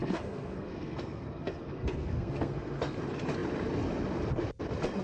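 Green passenger train coaches rolling past close by, with a steady rumble and the wheels clicking over the rail joints. The sound drops out for an instant near the end.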